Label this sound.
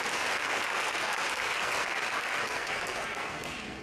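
audience applause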